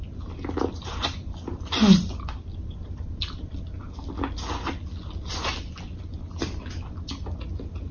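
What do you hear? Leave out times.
Close-miked chewing and wet mouth smacks from eating corn on the cob, in scattered short clicks.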